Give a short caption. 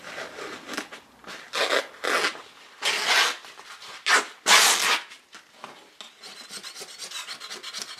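A hand scraper scraping the old, failed fabric backing and glue off the wooden slats of tambour doors. It goes in runs of short, rapid strokes, with louder, longer strokes now and then.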